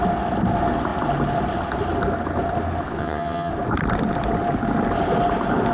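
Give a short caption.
Rushing airflow over a hang glider in flight, buffeting a wing-mounted camera's microphone, with a steady faint tone running under it. Occasional short knocks break through.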